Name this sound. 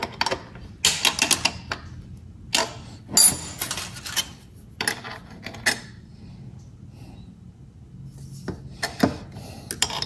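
nuts and wrench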